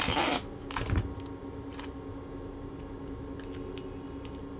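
Electrical tape pulled off the roll in a short rasping rip, then a second shorter rip about a second in, followed by faint ticks of the tape and wire being handled as a wire joint is wrapped to insulate it.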